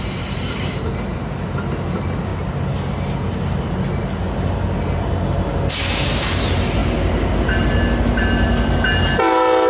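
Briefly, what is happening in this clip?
Amtrak California passenger train of bilevel cars rolling past with its Charger diesel locomotive, wheels squealing.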